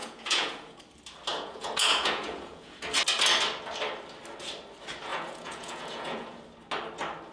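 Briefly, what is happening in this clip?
Steel welding cart being handled and assembled: repeated metal clanks and knocks, with a steel chain rattling.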